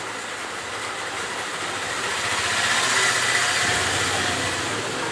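A motor vehicle passing: engine and road noise swell to a peak about two and a half to three and a half seconds in, with a low engine hum near the peak, then ease off.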